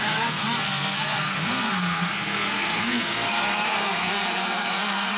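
Engines of several radio-controlled racing boats running flat out, their pitch swooping up and down as they throttle and pass.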